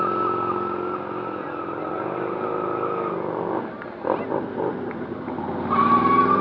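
Cruiser motorcycle's engine held at steady high revs, easing off about four seconds in, then revving up again near the end.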